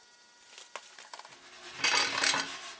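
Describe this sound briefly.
A mallet knocks down on a teak chair arm about five quick times, driving the glued dowel joint at the top of the back leg home.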